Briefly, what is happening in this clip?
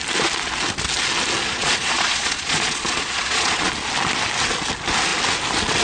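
Plastic bubble wrap crinkling and rustling in the hands as it is pulled off a glass tumbler, with many small crackles throughout.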